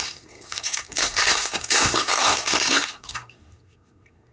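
Foil wrapper of a 2020 Panini Contenders Draft Picks football card pack being torn open and crinkled by hand, stopping about three seconds in.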